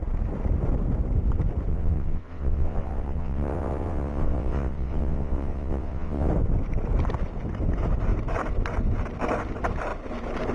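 Wind buffeting the microphone of a camera riding on a mountain bike at speed, over the rumble of knobby tyres on loose gravel, with clusters of knocks and rattles from the bike about eight to ten seconds in.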